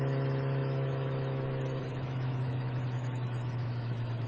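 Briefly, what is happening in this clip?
Motorcycle engine running steadily while the bike is ridden, a constant low hum.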